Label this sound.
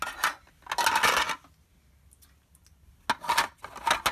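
toy food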